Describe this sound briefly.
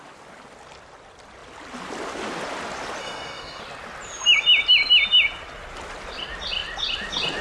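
Birds calling over a rushing of water that swells and fades. Short bursts of about five quick high notes.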